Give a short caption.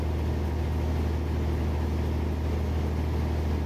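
Large band sawmill running steadily: a loud, even machine hum with a deep drone that holds the same pitch throughout.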